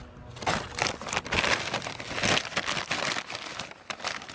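Brown paper takeout bag crinkling and rustling as it is handled, a dense run of crackles starting about half a second in.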